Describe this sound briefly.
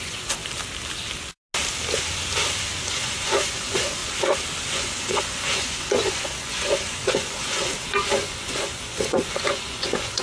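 A spatula stirring a leafy stir-fry in a metal wok, with irregular clinks and scrapes against the pan over a sizzle.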